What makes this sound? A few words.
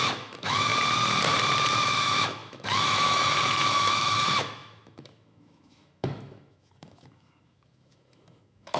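food chopper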